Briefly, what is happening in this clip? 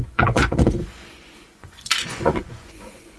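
Small screwdriver backing a screw out of a plastic airsoft magazine, with plastic parts clicking and knocking as the magazine shell is handled.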